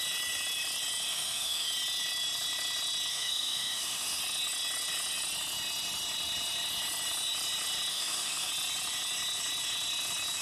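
A Stewart & Stevenson M1078 LMTV's diesel engine running steadily, with a horrendous steady mechanical scraping and whine from the cooling fan touching its shroud, which was bent in during shipment.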